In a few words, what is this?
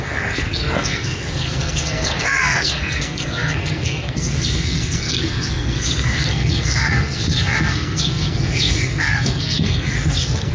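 crow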